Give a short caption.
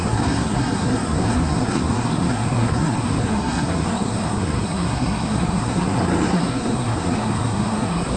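Steady outdoor background: a low, even hum with insects chirping high and steadily, and a few faint clicks and knocks.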